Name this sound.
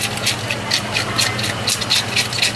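fish scaler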